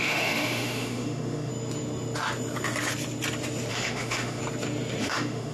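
A heavy breath out at the start, then a string of small sharp clicks and taps as fingers handle a red wire and butt-splice connectors, the sharpest one near the end. A steady low hum runs underneath.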